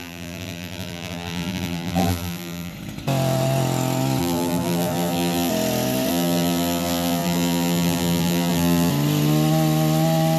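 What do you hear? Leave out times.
Petrol chainsaw cutting into a tree stump at ground level.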